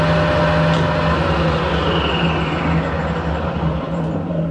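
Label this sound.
lathe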